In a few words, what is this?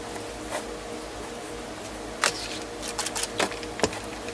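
handling noise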